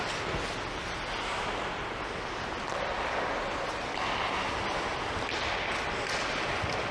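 Ice hockey play heard close up: skate blades scraping over the ice in a steady hiss, broken by a few sharp stick and puck clacks, with one much louder crack near the end.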